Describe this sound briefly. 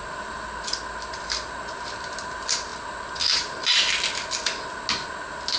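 Small kitchen knife slicing a raw onion held in the hand: a string of irregular crisp cuts.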